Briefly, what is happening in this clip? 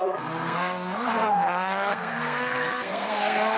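Drift car's engine revving hard, its pitch rising and falling several times, with tyres squealing as the car slides sideways.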